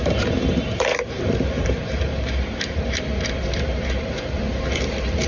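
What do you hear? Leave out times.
Metal clicking and clinking from a Piaggio Ape clutch pack being worked with a steel bar and by hand.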